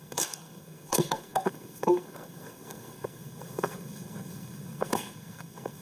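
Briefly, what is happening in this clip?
Ka-Bar Large Heavy Bowie knife chopping into a wooden log, a dozen or so irregular sharp chops.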